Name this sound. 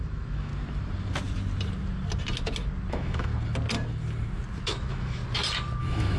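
impact driver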